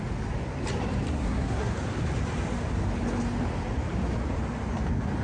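Steady low rumble of city street traffic, with a single sharp click about a second in.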